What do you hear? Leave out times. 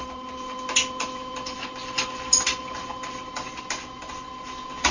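Scattered light clicks and taps of hands working parts on an Anycubic Photon Mono resin 3D printer, over a steady hum with a thin whine from the Anycubic Wash & Cure station curing a print on its turning platform.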